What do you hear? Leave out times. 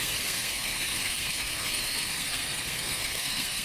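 Model train running past on the layout track.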